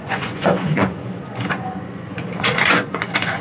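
Kitchen clatter: short knocks and clicks of utensils and containers being handled. Two single knocks come about half a second in, then a quicker run of them near the end.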